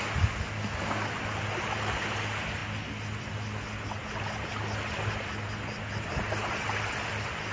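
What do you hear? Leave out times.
Small waves lapping and washing onto a sandy beach.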